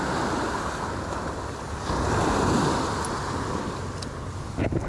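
Surf washing onto the beach in swelling waves, with wind buffeting the microphone. A short knock near the end.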